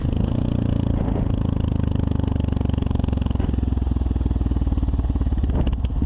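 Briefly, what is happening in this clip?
Kawasaki KLR650 single-cylinder engine running under way, heard from the rider's helmet.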